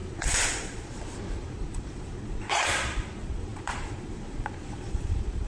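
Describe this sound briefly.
Handling noise from a DeWalt DCS382 cordless reciprocating saw's plastic housing being turned over in the hands: a few sharp clicks and a short scrape. The motor is not running.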